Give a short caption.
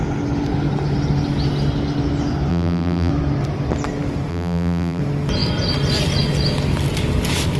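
A steady low mechanical hum at two low pitches.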